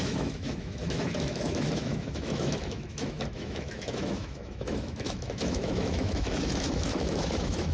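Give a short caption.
Crunching and rattling of a lawn mower's wheels being pushed over loose rock gravel, with footsteps crunching on the stones.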